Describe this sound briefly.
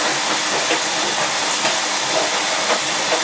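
Bosch Exxcel WFO2464 front-loading washing machine filling for its first rinse: a steady hiss of water running in through the fill valve and down the door.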